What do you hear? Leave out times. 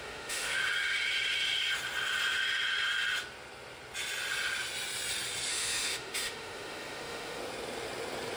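Vertical belt grinder running with a steady motor hum.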